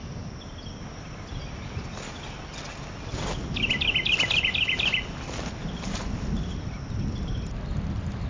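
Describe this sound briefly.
Rainforest ambience.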